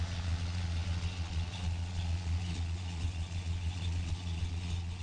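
Pontiac 455 V8 with 6X heads, swapped into a Chevrolet S10 pickup, idling with a deep, uneven exhaust beat.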